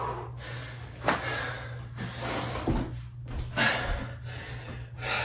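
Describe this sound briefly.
A man breathing hard after an intense bout of mountain climbers.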